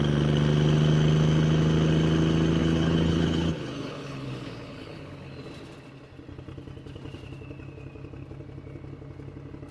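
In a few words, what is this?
diesel engine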